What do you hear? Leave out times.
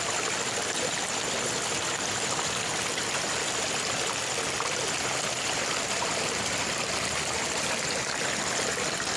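Storm runoff from a subsurface creek pouring out of the ground from under a wooden timber into grass.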